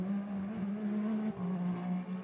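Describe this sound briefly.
Peugeot 9X8 Le Mans Hypercar's 2.6-litre twin-turbo V6 accelerating hard out of a corner. Its note climbs.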